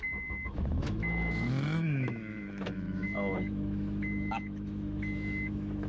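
A car engine starting: it catches about half a second in, revs up briefly and settles into a steady idle. Over it a dashboard warning chime beeps about once a second, the seatbelt reminder for an unfastened belt.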